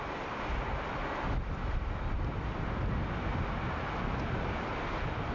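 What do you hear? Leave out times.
Jet noise from an Airbus A320-214's CFM56 turbofans as the airliner lands and touches down: a steady rumble with uneven gusts of wind noise on the microphone.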